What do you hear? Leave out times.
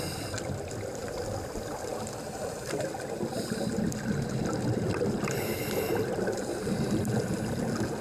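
Scuba regulator breathing heard underwater.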